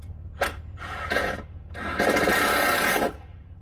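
Steel tape measure handled while measuring a gutter run: a click and a snap, a short rasp, then the blade rattling back into its case in about a second-long rush.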